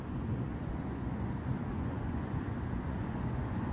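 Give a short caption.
Steady road traffic on a wet road.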